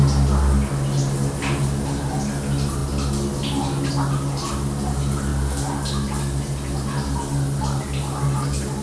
Belfast, Belfast, Reino Unido - Singing pipe
At the back of the engineering building at Queen's, an abandoned pipe modulates the dialogue between a leaking hose and the street.
Zoom H2n in XY setup